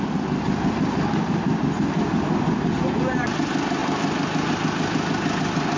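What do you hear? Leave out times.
Diesel engine of a small 600 mm narrow-gauge locomotive running steadily.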